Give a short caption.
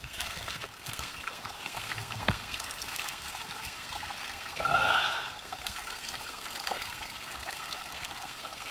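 Water trickling steadily, as from a small forest stream.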